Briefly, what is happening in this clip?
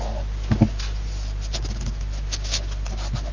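Hands rubbing, smoothing and pressing glued paper and bookcloth onto cardboard book covers on a cutting mat: faint, scattered scratching and brushing sounds.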